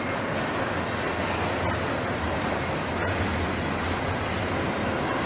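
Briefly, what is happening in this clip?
Double-stack intermodal freight train passing close by, its steel wheels on the rails making a loud, steady rumble.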